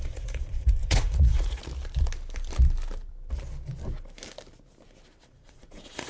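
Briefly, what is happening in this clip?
Clear plastic shrink-wrap being slit and torn off a small cardboard product box, crinkling as it is pulled away.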